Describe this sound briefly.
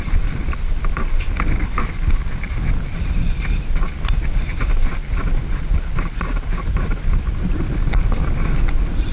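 Wind rumbling steadily on the camera microphone, with scattered light clicks and several brief high-pitched sounds spread through.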